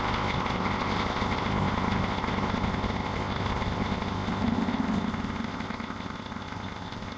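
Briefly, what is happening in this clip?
Diesel engine of a 2006 Freightliner Columbia truck idling steadily.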